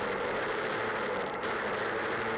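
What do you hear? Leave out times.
Vintage West Bend two-stroke kart engine running hard under way.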